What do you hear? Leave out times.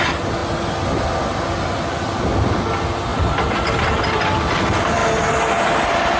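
A 1999 New Holland LS170 diesel skid steer running and driving on gravel, its engine giving a steady drone with rattling from the machine.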